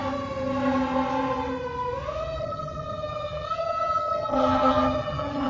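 Fire engine siren wailing, its pitch sliding slowly up and down, with several short blasts of a steady low horn over the truck's engine rumble.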